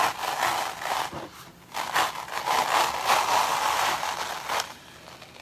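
Sticky Chalk Couture silk-screen transfer being peeled off a board wet with chalk paste: a noisy peel in two long pulls, with a short break about one and a half seconds in, stopping about four and a half seconds in.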